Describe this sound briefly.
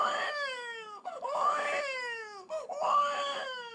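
A man imitating wailing cries with his voice while pinching his nose.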